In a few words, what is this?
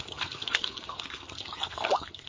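fish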